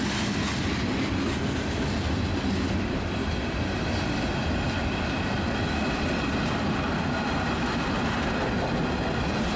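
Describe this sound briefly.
Freight train cars rolling past at steady speed, a continuous rumble and clatter of wheels on the rails.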